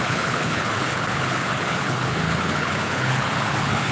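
A steady, even hiss of workshop background noise with no distinct knocks or clicks.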